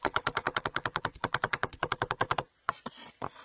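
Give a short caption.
Two cleavers chopping parsley and red peppers on a wooden board.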